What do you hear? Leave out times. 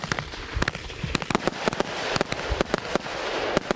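A 2Fireworks 'Shenyang' 40-shot, 500-gram firework cake firing: a rapid, irregular string of sharp shots and bursts over continuous crackle.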